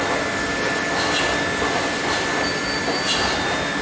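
Polymer pencil extrusion line running steadily, with a constant high whine and a short hiss repeating about once a second.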